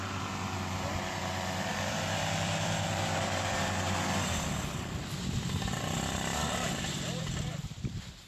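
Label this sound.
paramotor engine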